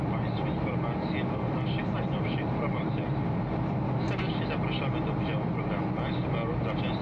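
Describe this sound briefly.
Steady, deep cabin noise of a Boeing 737-500 in its climb, heard from inside the cabin: the CFM56 turbofan engines and the airflow over the fuselage.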